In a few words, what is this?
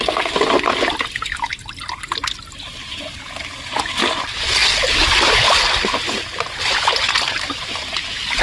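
water splashing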